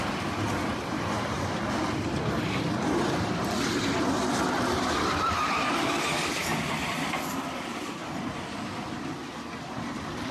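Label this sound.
ride train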